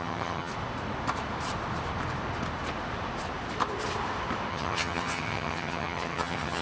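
Tennis balls struck by rackets and bouncing on the court: several sharp pops spread through, about one every second or so, over a steady background rumble.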